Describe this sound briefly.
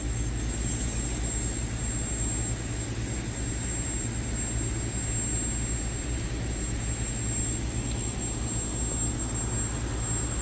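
Steady low rumble of heavy construction machinery running, with a constant thin high-pitched whine over it.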